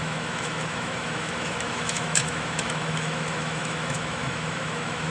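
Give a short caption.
A few sharp plastic clicks and rattles from handling a PSP's UMD disc and drive door.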